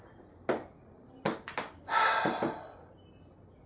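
A few short, sharp clicks and taps in the first two seconds, as a person handles a small object, then a breathy exhale of about a second that fades away.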